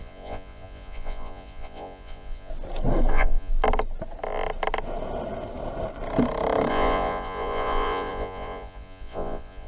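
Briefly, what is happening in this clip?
Underwater sound heard through a camera's waterproof housing.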